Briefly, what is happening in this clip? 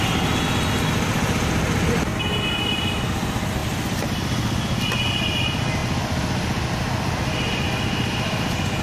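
Steady street traffic noise, with a few brief high-pitched tones several times and occasional faint clicks.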